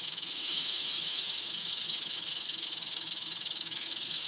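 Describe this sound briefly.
Mohave green rattlesnake's rattle buzzing without a break, a steady high-pitched hiss that swells louder a few times: the snake is agitated.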